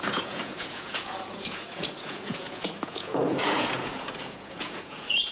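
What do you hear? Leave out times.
Handling and rummaging noises with scattered clicks and knocks.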